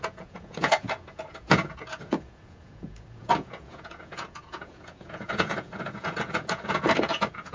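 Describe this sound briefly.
A screwdriver driving a screw into a lock nut held with pliers, through a steel bracket on a plastic desoldering-gun housing: fine rapid scraping and ticking as the screw turns, with a few sharper clicks and knocks of tools against the plastic in between.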